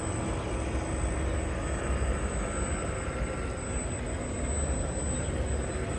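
Radio-controlled model ferry's motors running as the boat turns across the water, a faint high whine that wavers in pitch over a steady low rumble.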